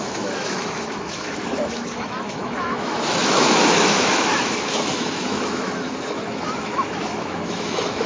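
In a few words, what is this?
surf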